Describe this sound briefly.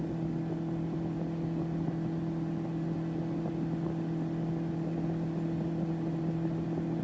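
Outboard motor pushing a small boat along at a steady cruising speed, one even, unchanging hum.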